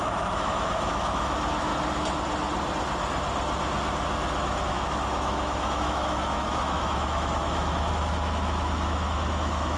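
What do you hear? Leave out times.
Class 43 HST power cars' diesel engines drawing a train out of the station, a steady deep drone under the rumble of the coaches rolling past on the rails.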